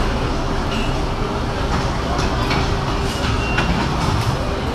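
Steady din of a cigar factory's rolling floor: a continuous machine-like hum and hubbub, with scattered light clicks and taps.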